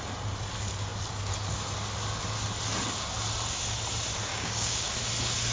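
Marinated meat sizzling on a hot gas grill grate as beef tenderloins are laid on, the sizzle growing louder from about four and a half seconds in. A steady low hum runs underneath.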